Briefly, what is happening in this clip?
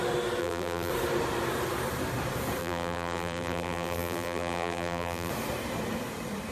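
Tobu 100 series Spacia electric limited-express trains passing at close range.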